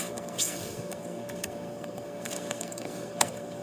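Sparse, faint clicks of an HP laptop's keys and touchpad as someone types and navigates, with a sharper click about three and a half seconds in, over a steady faint hum.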